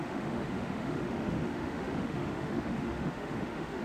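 Steady, even background hiss of room noise, with no distinct knocks or voices.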